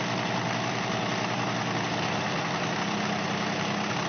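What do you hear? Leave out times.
Supercharged drag-racing engine, topped by a roots blower and injector hat, idling loudly and steadily during a pit warm-up, with no revs.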